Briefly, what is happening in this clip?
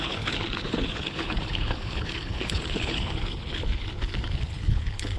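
Mountain bike rolling over a dirt and gravel trail.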